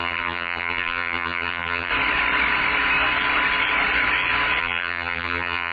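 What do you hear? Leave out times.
Steady hiss and hum of the Apollo 17 EVA radio channel between transmissions, with a faint steady tone.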